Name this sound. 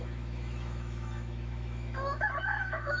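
rooster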